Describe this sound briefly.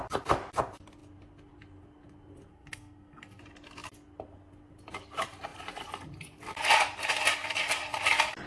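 Kitchen knife cutting strawberries on a cutting board.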